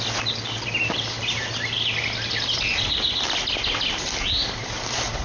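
A songbird singing a quick, varied warbling phrase of high notes for about four seconds, ending in a short rising-and-falling note, with a few brief scratchy noises alongside.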